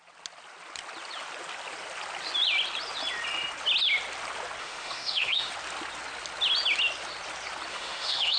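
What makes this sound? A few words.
stream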